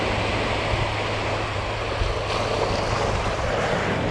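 Small surf waves breaking and washing up the sand in a steady rush, with wind buffeting the microphone.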